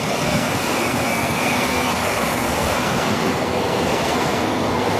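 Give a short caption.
A long Freightliner intermodal freight train passing through without stopping, its wagon wheels clattering over the rails in an even, repeating rhythm under a steady rumble.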